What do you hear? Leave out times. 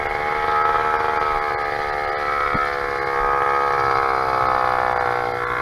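Motorized bicycle's small engine running under way, its pitch rising and falling with the throttle.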